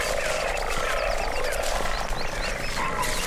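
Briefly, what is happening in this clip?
A chorus of frogs croaking, many short calls overlapping without pause.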